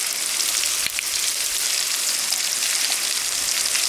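Chopped onion and spice paste frying in hot oil in a metal kadai: a steady sizzle with fine crackles throughout, and a single sharp knock about a second in.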